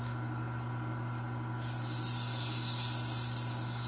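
Harbor Freight Central Machinery 10" x 18" mini wood lathe running with a steady electric motor hum. About two seconds in, a steady high hiss joins it.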